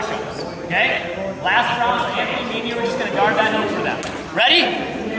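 Several voices talking and calling out, echoing in a gymnasium, with one louder rising call about three-quarters of the way through and a few sharp knocks near the end.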